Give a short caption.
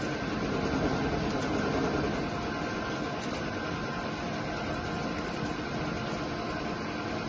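ALDOOSANLE CNC lathe turning a large workpiece under coolant spray: a steady machine din of the spinning spindle, cutting and coolant, with faint steady tones. It swells briefly a few times.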